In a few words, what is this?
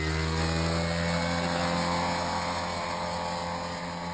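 paramotor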